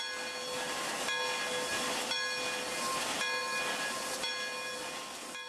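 Pere Marquette 1225, a 2-8-4 Berkshire steam locomotive, passing close by in a cloud of hissing steam, its exhaust surging about once a second, while its steam whistle sounds steadily over the hiss.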